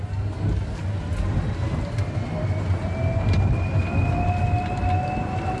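Golf buggy on the move: a steady low rumble, with a motor whine that rises slowly in pitch from about one and a half seconds in as the buggy picks up speed.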